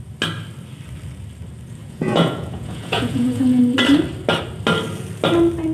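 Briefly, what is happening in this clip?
Spatula scraping and knocking against a wok, stir-frying chopped chilies, tomato and shallots in hot oil.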